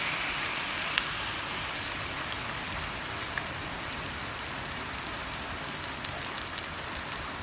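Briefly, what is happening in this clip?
Battered kisu (Japanese whiting) fillets frying in hot oil for tempura.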